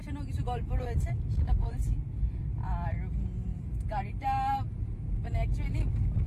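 Steady low rumble of road and engine noise inside a moving car's cabin, under a person talking on and off.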